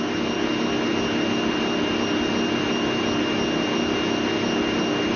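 Electric stand mixer running steadily at speed, its beater whipping cream in a stainless steel bowl until it thickens. A constant motor hum with a thin, steady high whine.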